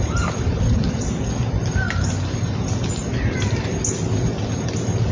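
Hummingbird giving short, very high chip calls several times, with a few lower, curving bird calls mixed in over a low, steady background rumble.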